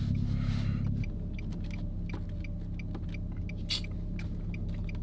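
Cabin sound of an Infiniti G35 under way: a steady low engine and road hum that eases slightly about a second in, with faint light clicks on top.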